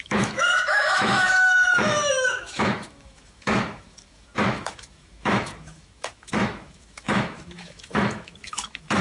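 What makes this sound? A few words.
rooster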